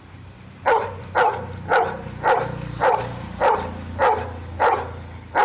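Golden retriever barking nine times in an even series, about two barks a second, starting about a second in. The barks count out a number on command as a trick.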